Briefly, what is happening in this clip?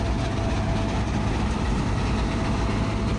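Mahindra combine harvester running on its newly fitted Mahindra Arjun Novo 655 DI diesel engine while it drives through the paddy cutting rice. It is a steady, unbroken engine drone with a constant whine from the machine above it.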